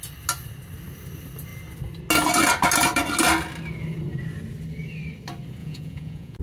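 Metal cookware and utensils clattering: a quick run of clinks and knocks about two seconds in, lasting about a second, with single light clicks before and after. A steady low rumble starts abruptly just before the end.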